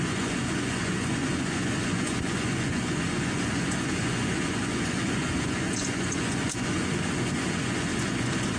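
Steady low rumble of a car running, heard from inside the cabin, with a few faint clicks of chicken being eaten by hand.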